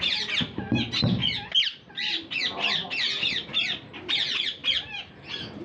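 Indian ringneck parakeets squawking: a rapid run of short, harsh, high calls, several a second, with a few knocks about a second in. It comes as a hand-tame female is biting while being handled, so the calls are agitated.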